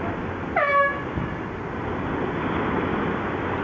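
Race finish horn giving one short blast of about half a second, about a second in, its pitch dipping as it starts: the signal that a boat has crossed the finish line. Steady wind noise on the microphone runs under it.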